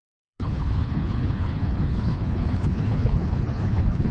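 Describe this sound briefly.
A freight train passing: a set of diesel locomotives running as they haul double-stack container cars, with a steady low rumble.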